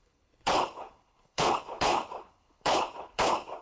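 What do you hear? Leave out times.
Six shots from a Glock pistol.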